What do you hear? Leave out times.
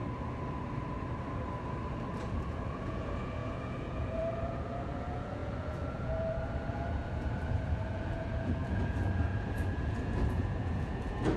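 JR East E531-series electric train heard from inside the passenger car as it leaves a station. A two-note door chime sounds several times.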